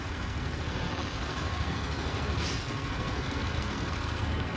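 Steady low rumble of outdoor background noise, with a brief hiss a little past halfway.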